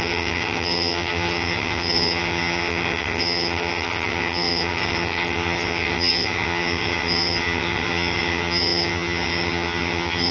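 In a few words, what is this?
insect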